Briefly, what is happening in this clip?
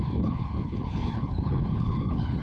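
A large flock of common cranes calling in flight: many trumpeting calls overlap without a break. A strong low rumble runs underneath.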